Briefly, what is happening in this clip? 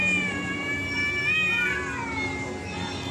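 Two cats caterwauling.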